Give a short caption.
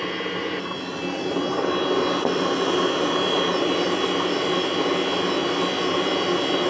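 Electric mixer motor running steadily as it whips cream.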